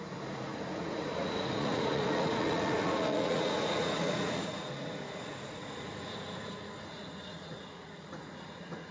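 Yellow on-track maintenance machine running through a station, its engine and wheels on the rails growing to their loudest about two and a half to three and a half seconds in, with a thin high-pitched whine at the peak, then fading as it moves away.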